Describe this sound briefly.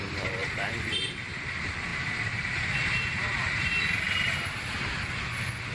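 Steady motorcycle and traffic rumble while riding in dense city traffic.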